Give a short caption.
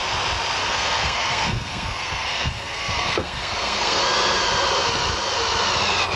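Power drill running a 3/4-inch hole saw through the sheet-metal roof of a pickup cab.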